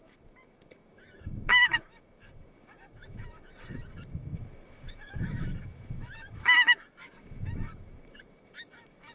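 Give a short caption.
Pink-footed geese honking.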